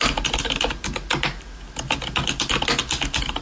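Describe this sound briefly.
Continuous typing on a JetStorm mechanical keyboard with lubed Aqua Zilent silent tactile 67 g switches, an aluminium plate and GMK keycaps: a dense run of rapid keystroke clicks, broken by a few brief pauses.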